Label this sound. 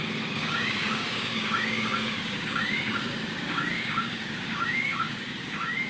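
car alarm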